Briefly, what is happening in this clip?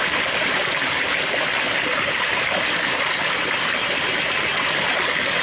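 Small stream running over rocks in a low cascade into a shallow pool: steady splashing and trickling of running water.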